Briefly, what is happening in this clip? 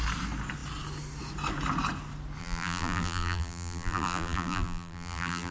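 Wooden automaton handcar toy rolled along a tabletop: its wooden wheels rumble and its plywood gears and see-saw lever rattle and scrape in uneven bursts.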